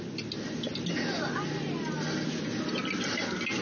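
Olive oil glugging faintly from a tipped glass bottle as it is drizzled, with a few light clicks.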